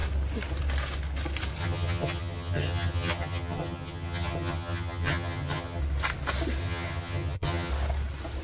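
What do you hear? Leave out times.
A steady, high-pitched insect trill with scattered small clicks over a low rumble.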